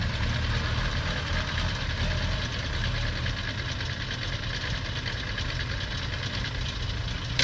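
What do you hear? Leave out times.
Diesel engines of a six-wheel dump truck and a Kubota tractor running steadily, the tractor pushing the mired truck from behind.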